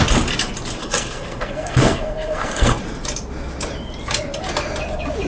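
Scattered knocks and clicks of scrap circuit boards and their metal chassis being handled, about four in all, the loudest about two seconds in.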